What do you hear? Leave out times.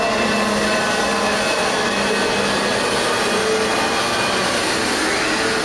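Industrial central vacuum system running: a steady rushing of air with a faint steady hum underneath.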